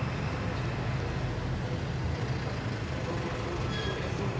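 Steady low rumble of background machinery noise, even throughout.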